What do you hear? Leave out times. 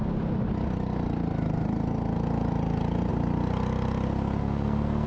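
Go-kart's small petrol engine running close under the driver, its pitch rising and falling as the throttle is opened and eased through the corners.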